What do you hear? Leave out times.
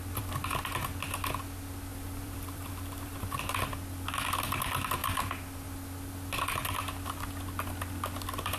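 Computer keyboard being typed on.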